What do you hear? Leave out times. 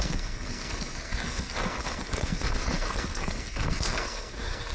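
A mountain bike riding down a rough, technical dirt trail: tyres rolling over dirt, rocks and roots, with a constant clatter of rapid knocks and rattles from the bike.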